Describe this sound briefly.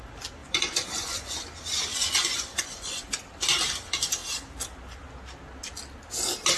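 Metal chopsticks clicking and scraping against a thin aluminium ramyeon pot, with several stretches of noodle slurping and eating in between.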